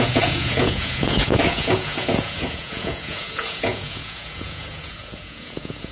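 Wooden spatula stirring and scraping a thick onion-tomato masala in a clay pot, with a light sizzle of the spices frying in oil. The stirring knocks and scrapes stop about four seconds in, leaving only a faint sizzle.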